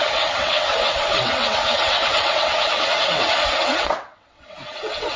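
Qingniao-brand 8-inch spinning fountain firework spraying sparks with a loud, steady hiss. The hiss cuts out suddenly about four seconds in and comes back within a second.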